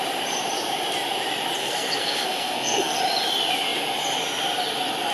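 Steady outdoor forest ambience: a constant hiss-like drone with short high bird chirps every second or so and one falling whistled note a little after halfway.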